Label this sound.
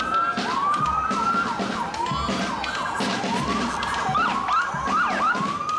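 siren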